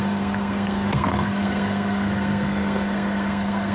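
Steady electrical hum over hiss on an old videotape soundtrack, with one short knock about a second in.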